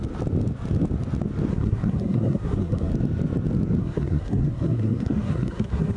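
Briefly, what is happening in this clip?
Wind buffeting the camera microphone on a moving motorcycle, with the Bajaj Platino 100's small single-cylinder four-stroke engine running steadily underneath as it rolls downhill.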